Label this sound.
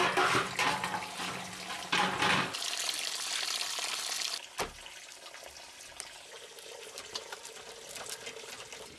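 angle grinder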